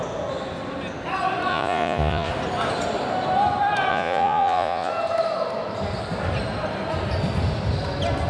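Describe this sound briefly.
Volleyball players calling and shouting to one another in an echoing sports hall, with a volleyball thudding as it bounces on the hard court floor.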